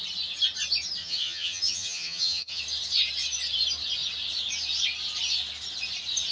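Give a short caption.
Many small birds chirping and twittering at once, a dense, high, continuous chatter.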